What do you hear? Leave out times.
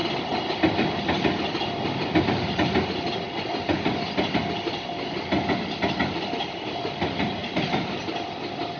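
Freight train passing at speed.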